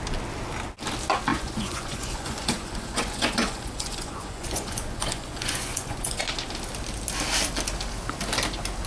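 Wheelchair hand cycle, built from a modified Cannondale mountain bike front end, clicking and rattling irregularly as it rolls and is cranked across a concrete patio.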